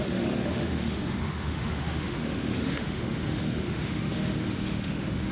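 Steady outdoor background noise, a low rumble under an even hiss, with no clear animal calls standing out.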